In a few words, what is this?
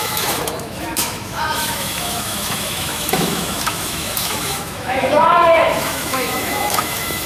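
classroom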